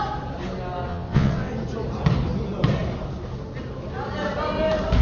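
A basketball bouncing three times on a gym floor within about a second and a half, each bounce a sharp thud, amid voices of players and spectators in a large gym.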